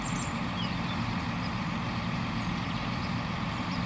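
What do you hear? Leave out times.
A tipper truck's engine idling steadily, a low even hum, with a few faint bird chirps over it.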